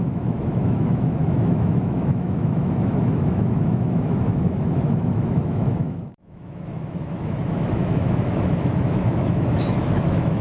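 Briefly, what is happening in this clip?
Steady roar inside a Boeing 777's cabin in cruise, the drone of engines and rushing airflow, heaviest in the low end.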